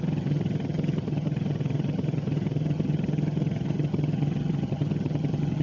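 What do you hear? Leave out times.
Motocross bike engine running steadily at idle, with an even, unchanging pitch.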